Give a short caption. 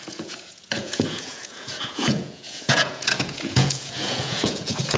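Hands rubbing and pressing canvas cloth onto a panel of glued wooden tambour slats. Scratchy cloth rubbing comes in uneven bursts, mixed with many small clicks and taps from the slats being handled.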